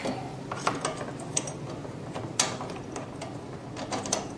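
Spark plug socket wrench working the spark plug loose from the Honda GCV190 engine: irregular metallic clicks and small metal taps, one sharper click about halfway through.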